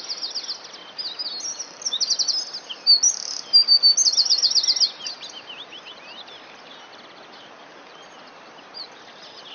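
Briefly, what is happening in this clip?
Small songbirds chirping and singing, high-pitched.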